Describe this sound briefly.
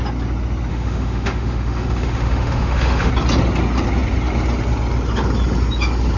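Diesel engines of a JCB 3DX backhoe loader and farm tractors running steadily, with a few sharp knocks and clanks as the backhoe loads mud into a tractor trolley.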